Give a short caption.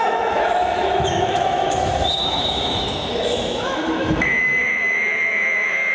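Indoor handball match in a reverberant sports hall: players' voices and the ball bouncing on the floor.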